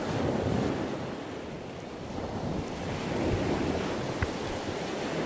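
Small waves washing onto a sandy beach, rising and easing, with wind buffeting the action camera's microphone.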